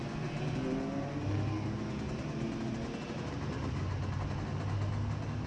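Racing kart's Raket 120 engine running, its pitch rising and falling as the revs change.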